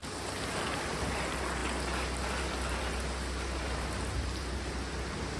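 Heavy rain pouring down onto a concrete yard, a steady, even hiss of falling water.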